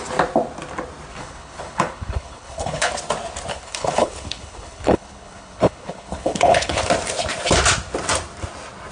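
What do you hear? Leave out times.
Kitten at rough play with its toys: bouts of scratching, rustling and light knocks that come and go.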